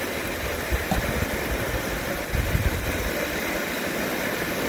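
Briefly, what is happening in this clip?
Steady outdoor hiss.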